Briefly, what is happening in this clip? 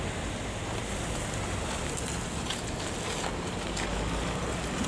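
Road traffic: steady motor-vehicle noise.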